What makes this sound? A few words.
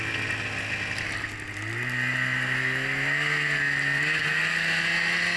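snowmobile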